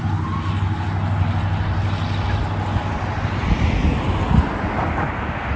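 Road traffic: a vehicle driving along the street, a steady low engine hum with tyre noise swelling in the middle.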